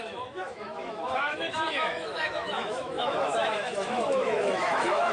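Many voices talking and calling out over one another: spectators and players chattering at a football pitch, getting louder about a second in.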